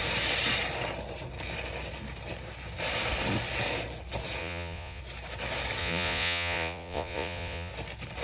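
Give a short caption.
Foam-soaked bath sponges squeezed by rubber-gloved hands in a metal basin of thick suds.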